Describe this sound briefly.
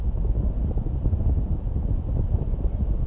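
Airflow of paraglider flight buffeting the camera's microphone: a loud, steady, low rush of wind noise.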